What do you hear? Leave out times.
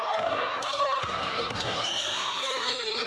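A basketball bouncing on a gym floor during play, among the voices of players and spectators, echoing in a large hall.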